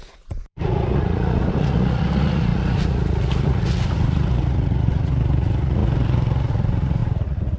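Motorcycle engine running as the bike rides along a rough dirt path, heard up close from on the bike. It cuts in abruptly just under a second in, and its beat turns choppier near the end.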